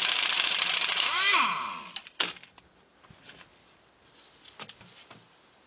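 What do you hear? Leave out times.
A few light metal clicks from hand tools.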